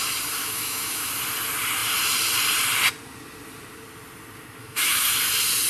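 Airbrush spraying paint in two hissing bursts, the first about three and a half seconds long, the second about a second, near the end.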